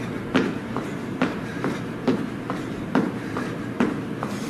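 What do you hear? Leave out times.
Jumping jacks.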